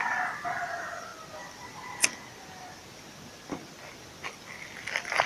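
A rooster crowing faintly once, the call falling in pitch over about a second and a half. A sharp click comes about two seconds in, and a few softer clicks near the end.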